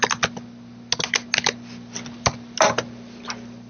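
Computer keyboard keys being typed: a short run of irregular key taps in small clusters, the keystrokes of a command being entered at a terminal.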